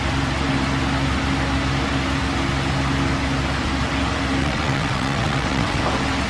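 A steady mechanical hum with a low droning tone, like a running motor or fan.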